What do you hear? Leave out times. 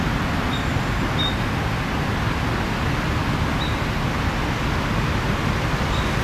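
Steady outdoor park ambience: an even background noise with a low rumble, and four faint, short, high chirps scattered through it.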